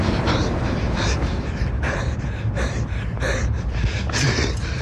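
A man breathing hard and panting as he runs, with a short hissing breath about every half second to second over a low outdoor rumble.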